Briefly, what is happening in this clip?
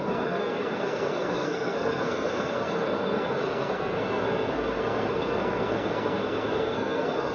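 Steady, even mechanical running noise of radio-controlled model tractors working a soil field, over the general din of the hall.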